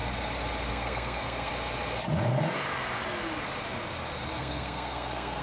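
A 1977 Mercedes 450SLC's 4.5-litre V8 running. About two seconds in it is revved up, with a quick rise in pitch, and it is held at higher revs before settling back to idle near the end. The engine keeps running here, although the fault it has made it run erratically and stall.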